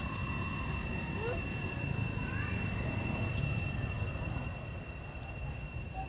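Steady high-pitched insect drone over a low rumble of wind on the microphone, with a few faint short rising chirps about one and a half to two and a half seconds in.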